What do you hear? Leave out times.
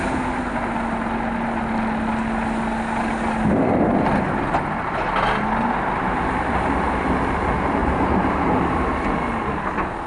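IFA W50 truck's diesel engine running while it side-tips, its note rising and falling as it drives the tipper hydraulics.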